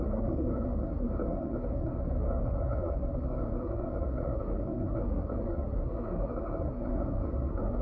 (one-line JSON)
{"title": "Autobahn bridge, Köln, Deutschland - railing vibrations", "date": "2017-08-16 16:10:00", "description": "mics attached to a different structure\n(Sony PCM D50, DIY contact mics)", "latitude": "50.90", "longitude": "6.99", "altitude": "53", "timezone": "Europe/Berlin"}